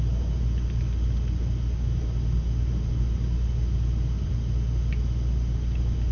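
A steady low hum of background noise with a few faint clicks, in a pause with no speech.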